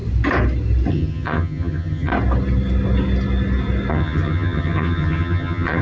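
A spoon stirring crushed raspberries and peaches with pectin in a stainless steel pot, knocking against the pot about five times, over a steady low hum.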